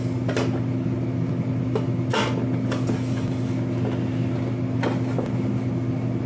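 Styrene plastic wall sections of a model grain elevator kit being handled and pressed into place, giving a few light clicks and taps, with one sharper click about two and a half seconds in. A steady low hum runs underneath.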